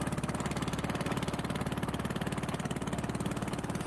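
Boat engine running steadily, a rapid, even chugging.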